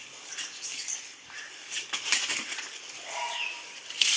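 Goats pulling at and chewing a bundle of jackfruit leaves: irregular rustling and crackling of the leaves, loudest near the end.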